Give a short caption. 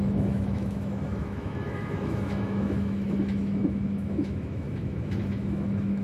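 Argo Bromo Anggrek passenger train running at speed, heard from inside the carriage: a steady rumble of wheels on the track with a constant low hum.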